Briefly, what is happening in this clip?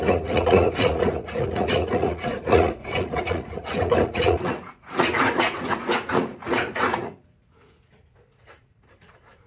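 Metal rabbet plane cutting along a board's edge in quick, repeated strokes, shaving wood off to form a rebate.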